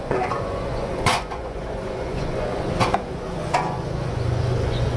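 Long metal spatula clanging against a steel wok as mee goreng is stir-fried, with a few sharp strikes about a second in and again around three seconds. A steady low hum comes in under it about halfway through.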